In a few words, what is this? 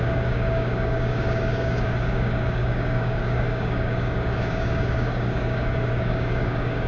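electric fireplace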